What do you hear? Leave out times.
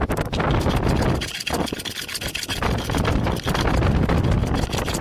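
Hand plane cutting across a wooden tabletop in repeated short strokes.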